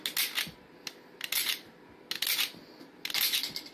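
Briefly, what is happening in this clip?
3D-printed rubber-band-powered disc shooter firing discs.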